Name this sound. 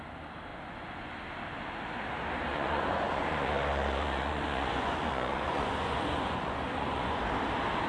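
steam train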